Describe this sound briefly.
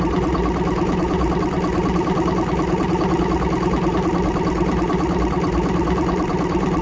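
Small 12-volt air compressor motor in a portable jump starter box running steadily with a fast, even pulsing. It runs barely, and the owner takes the motor to be tight after being seized.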